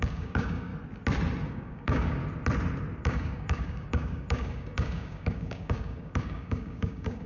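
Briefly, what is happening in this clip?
Basketball dribbled without a break on a sports hall floor.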